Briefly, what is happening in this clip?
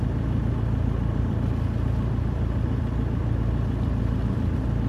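Strong wind buffeting a parked car, heard from inside the cabin as a steady low rumble.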